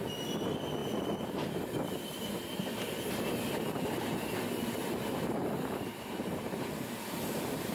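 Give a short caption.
Passenger train running on the track: a steady rumble and rattle of wheels on rail.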